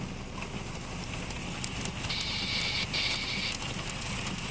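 Small hail and heavy rain pelting a car, heard from inside it: a steady heavy rush with scattered sharp ticks of hailstones hitting the body and windshield. A brighter hiss swells for a second or so midway.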